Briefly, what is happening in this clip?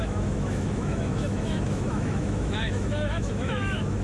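Jump plane's engine and propeller droning steadily inside the cabin during the climb, a constant low hum, with voices talking over it.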